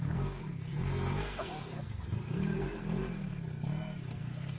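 Four-seat side-by-side UTV's engine revving up and down over and over, about once a second, under load as it climbs a steep slickrock slope.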